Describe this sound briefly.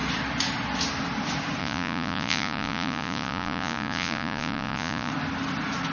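Wing Chun gor sau sparring: irregular sharp slaps and taps of forearms and hands meeting as the two partners strike and block, over a steady rushing background noise.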